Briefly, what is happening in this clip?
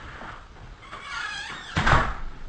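A front door swinging shut, its hinges squeaking.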